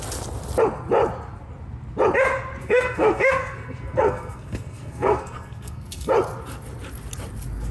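Dog barking in a string of short barks, about ten in all, coming quickest in a run near the middle.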